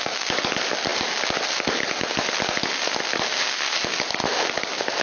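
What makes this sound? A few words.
firecrackers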